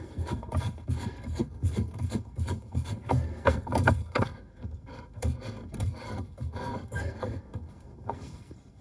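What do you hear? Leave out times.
Brass gas hose connector being unscrewed from a campervan gas regulator: scattered small clicks, scrapes and rubbing of the metal fitting, with dull bumps as the hose and regulator are handled.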